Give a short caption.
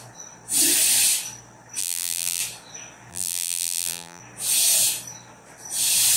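Repeated puffs of breath blown through a plastic drinking straw to push drops of wet paint across paper.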